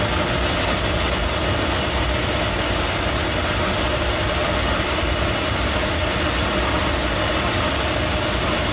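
Steady, even mechanical running noise, like an engine or machinery, with a faint steady hum and no change throughout.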